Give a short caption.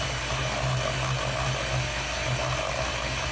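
Electric hand mixer running, its beaters whipping an egg-yolk, butter and mayonnaise mixture in a stainless steel bowl, with a steady high motor whine.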